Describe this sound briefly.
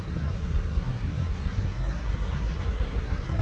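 Wind buffeting the camera microphone.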